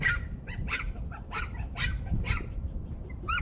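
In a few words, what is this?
dog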